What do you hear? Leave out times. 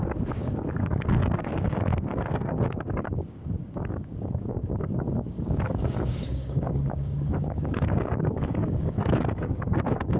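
Wind buffeting the microphone through an open car window while driving, over the car's road and engine noise.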